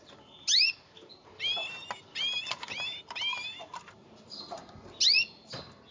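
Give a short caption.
Female canary giving its mating call.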